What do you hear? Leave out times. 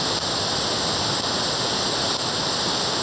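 Steady receiver hiss from an SDRPlay RSP1 software-defined radio tuned to the MRC-100 satellite's 436.7 MHz downlink. Only noise is heard, with no clear signal coming through.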